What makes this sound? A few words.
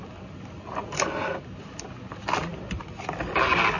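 handling noise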